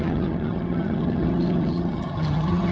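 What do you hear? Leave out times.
Old car's engine running as the car drives off, its note climbing as it gathers speed.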